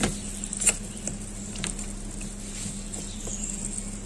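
Knife blade prodding and scraping soaked lumps of gray clay and multani mitti in a plastic tub of water, giving scattered wet clicks and taps, the two loudest within the first second. A steady low hum runs underneath.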